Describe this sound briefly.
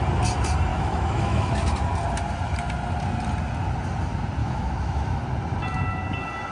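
Valley Metro light rail train pulling away from the platform: a steady rumble of the wheels on the rails, with a motor whine that rises as it gains speed.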